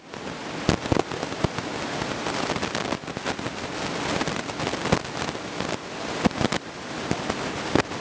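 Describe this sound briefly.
Steady rush of breaking ocean surf.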